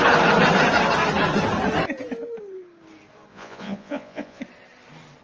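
Loud raucous laughing and shrieking for about two and a half seconds, trailing off in a falling wail, then only faint scattered sounds.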